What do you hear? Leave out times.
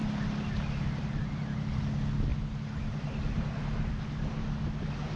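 Wind buffeting the microphone at the seashore, with a steady low drone underneath.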